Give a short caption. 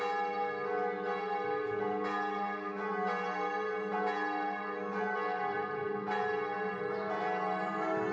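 Church bells ringing.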